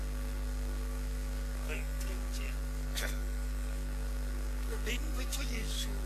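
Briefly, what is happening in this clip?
Loud, steady electrical mains hum and buzz: a low drone with a stack of steady higher tones above it, with a few faint clicks.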